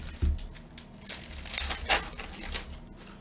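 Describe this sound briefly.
Trading cards handled with scattered taps and clicks.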